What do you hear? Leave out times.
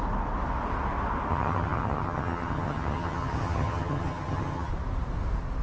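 Car driving in town traffic: steady engine, tyre and road noise that grows a little louder as it pulls away from a standstill.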